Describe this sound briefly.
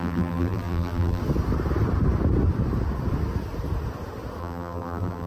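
Wind rumbling on the microphone, with a few sharp clicks from hand tools working on a trailer-light connector.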